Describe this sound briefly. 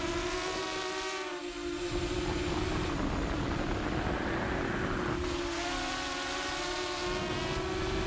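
FPV racing quadcopter's brushless motors and propellers whining from on board, the pitch rising and falling as the throttle changes, with wind rushing over the microphone.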